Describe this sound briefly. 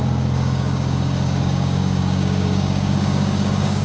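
Waves washing on the shore in slow swells.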